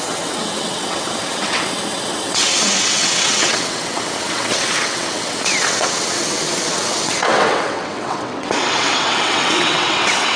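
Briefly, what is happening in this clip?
CTP machine running.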